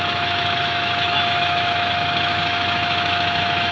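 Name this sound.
hammer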